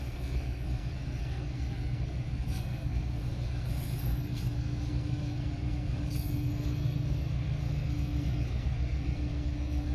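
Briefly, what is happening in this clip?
Vehicle noise inside a car's cabin: engine and road noise mixed with the rumble of a passing freight train.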